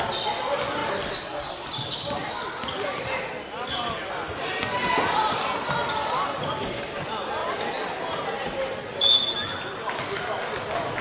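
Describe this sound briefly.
Gym sound of a girls' basketball game: a ball dribbling on the hardwood court under steady spectator chatter and calls.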